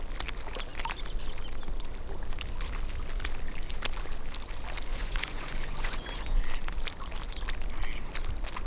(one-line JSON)
{"title": "Stor-Tavelsjön, near Långviksvallen", "date": "2011-04-29 12:40:00", "description": "Water lapping against rapidly thawing ice on lake.", "latitude": "63.99", "longitude": "20.01", "altitude": "260", "timezone": "Europe/Stockholm"}